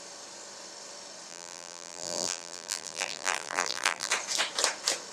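A steady hiss, then about two seconds in a louder burst of hiss followed by regular short hissing puffs, roughly three a second, in an even rhythm.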